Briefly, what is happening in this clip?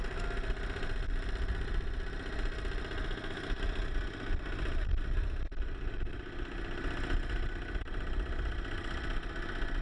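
Kubota walking tractor's single-cylinder diesel engine running steadily, working to pull a trailer through deep mud and water.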